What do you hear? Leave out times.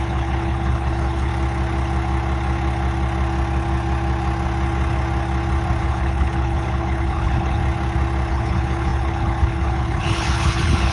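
Diesel railcar engine running steadily at idle.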